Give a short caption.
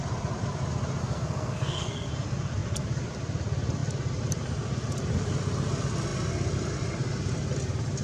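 Steady low rumble of road traffic, with a few faint clicks over it.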